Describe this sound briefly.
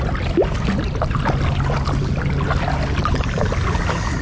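Kayak paddle strokes: the blades dipping into and pulling through calm water, with drips and small splashes between strokes.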